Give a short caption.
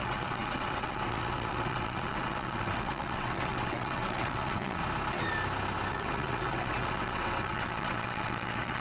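Branson 7845C tractor's diesel engine running steadily while its front loader lifts and tips a load into a trailer bed.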